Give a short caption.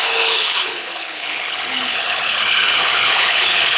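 Electric mitre saw cutting through a strip of Tasmanian oak edging.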